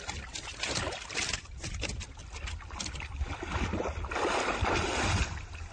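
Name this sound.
water splashing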